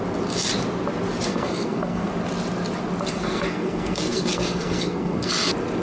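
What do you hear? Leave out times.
Knife cutting and scraping along a raw turkey's bones, with soft wet squishing as the meat is pulled away and a few brief scrapes.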